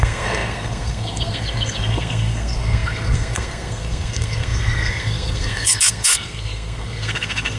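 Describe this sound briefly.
Birds singing in the background over a low steady rumble.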